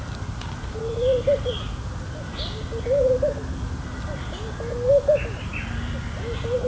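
A dove cooing off-screen: a short, low, wavering phrase repeated about every two seconds, four times, with a fifth beginning near the end. A few faint high chirps sound above it.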